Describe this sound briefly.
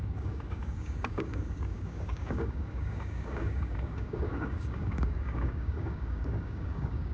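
JR East E233 series 8000 subseries electric commuter train running at speed, heard from inside the driver's cab: a steady low rumble of wheels on rail with scattered clicks over the track.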